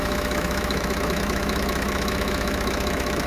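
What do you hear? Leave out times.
Scania P114 380's 11-litre six-cylinder turbodiesel idling steadily, heard close to the open engine bay.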